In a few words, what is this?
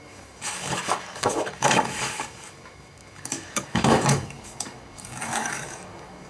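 punch board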